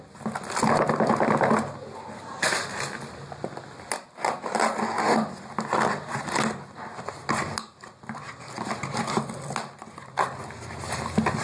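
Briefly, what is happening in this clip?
Packaging being unwrapped by hand: paper, a cardboard box and bubble wrap rustling and crinkling in irregular spells, with small crackles and clicks.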